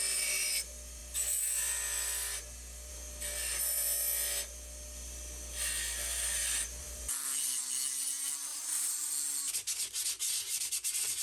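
A power tool runs steadily while it is worked over a chainsaw crankcase in repeated abrasive passes, about one every second or two. It stops about seven and a half seconds in, and irregular scratchy sanding strokes follow.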